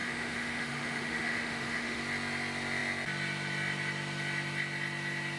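Electric jigsaw cutting through a board, its motor running steadily under load; its note shifts about halfway through.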